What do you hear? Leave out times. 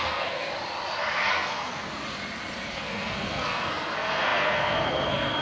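Twin turbofan engines (Pratt & Whitney Canada PW545) of a Cessna Citation XLS business jet whining and rumbling as it spools up for takeoff.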